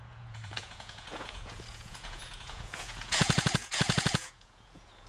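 G&G PCC9 airsoft electric gun firing two short full-auto bursts about three and a half seconds in: a rapid, even rattle of shots with a brief gap between the bursts.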